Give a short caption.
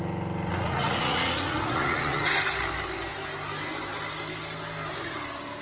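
Ford Mustang engine held at steady high revs on the drag-strip start line.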